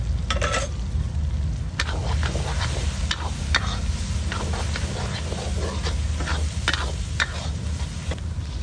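Long steel spatula stirring and scraping spiced masala in a black iron kadai, with irregular scrapes and clinks against the metal several times a second, over the hiss of frying oil.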